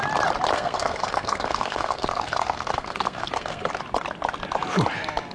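A small crowd of guests clapping, with a voice or two calling out near the start; the applause thins and fades away toward the end.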